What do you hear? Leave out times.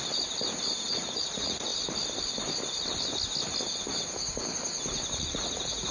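Crickets and other night insects trilling steadily in several high, pulsing layers. Over them come soft, irregular footsteps of someone walking along a concrete station platform.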